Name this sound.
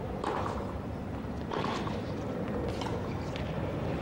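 tennis rally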